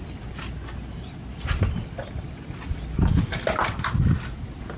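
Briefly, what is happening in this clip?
Handling noise as a fish is landed by hand on light spinning gear: a few dull thumps and knocks, over a steady low wind rumble on the microphone, with faint splashing of water.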